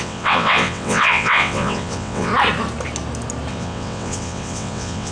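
Shetland sheepdog puppy barking in play, about five short, sharp barks over the first three seconds.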